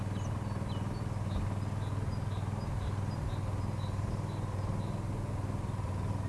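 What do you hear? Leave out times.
An engine running steadily at one pitch, with many short, high bird chirps over it throughout.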